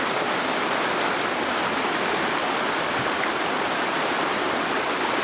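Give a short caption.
Whitewater rapids rushing steadily: a loud, even wash of churning river water with no breaks.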